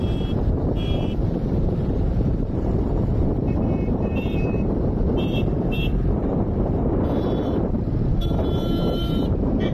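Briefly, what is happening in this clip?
Vehicle horns honking in short repeated bursts at several different pitches, over a steady din of road traffic.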